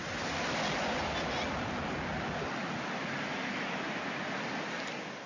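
Loud, steady road traffic noise from cars passing on a busy multi-lane road. It cuts off abruptly near the end.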